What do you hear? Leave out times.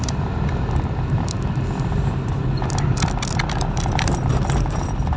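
A car driving, heard from inside the cabin: a steady low rumble of engine and tyres, with scattered light clicks and rattles.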